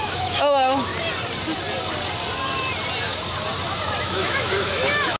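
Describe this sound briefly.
Parade street sound: vehicles rolling slowly past with engines running under a steady low hum, amid crowd chatter and shouts.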